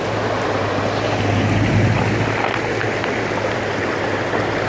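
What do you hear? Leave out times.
Steady rushing of shallow water flowing over stones, with a steady low hum underneath and a few sharp clicks scattered through it.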